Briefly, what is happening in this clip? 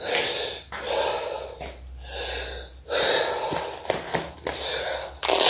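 A person breathing hard after a boxing workout.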